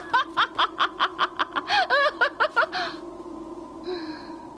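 A woman laughing mockingly in a fast, even run of ha-ha sounds that breaks off a little over two and a half seconds in, leaving a faint steady hum.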